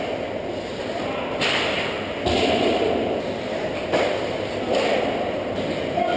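Ice hockey play close to the goal: skates scraping across the ice, with about five sharp knocks of sticks and puck, echoing in an indoor rink.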